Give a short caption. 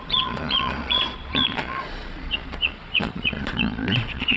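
Small bird chirping.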